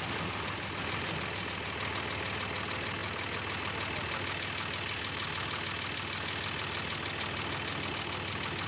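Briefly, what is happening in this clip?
Tractor diesel engine running steadily while the tractor reverses slowly.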